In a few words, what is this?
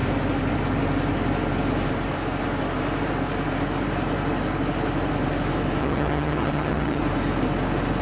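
engine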